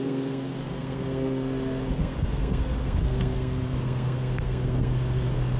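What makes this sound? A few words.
mechanical hum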